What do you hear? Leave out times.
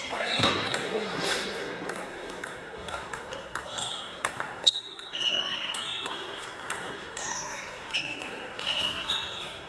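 Table tennis ball being played in rallies: short sharp pings and clicks as it strikes the bats and the table, coming in irregular runs throughout.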